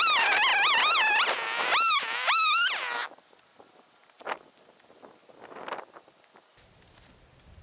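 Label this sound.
chainsaw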